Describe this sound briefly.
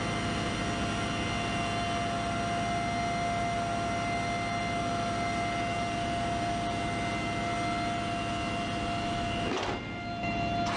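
Tracked MLRS rocket launcher vehicle running steadily, its engine drone overlaid by a constant high whine from its machinery, during a reload of the launcher.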